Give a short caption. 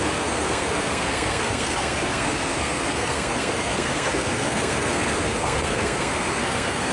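Water rushing steadily through a breach in a beaver dam and splashing down in a small foaming waterfall.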